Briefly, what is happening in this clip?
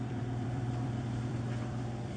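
Steady low hum of an elevator.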